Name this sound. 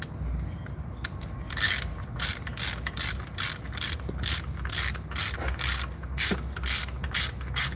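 ratchet wrench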